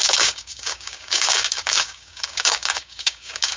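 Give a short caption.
Plastic packaging crinkling and rustling in irregular bursts as a clear plastic sleeve holding stencil sheets is handled and turned over on top of plastic mailer bags.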